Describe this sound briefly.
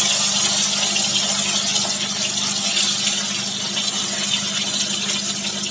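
Rohu fish steaks sizzling as they deep-fry in hot mustard oil, a dense steady hiss that swells as fresh pieces are laid into the pan and slowly eases off.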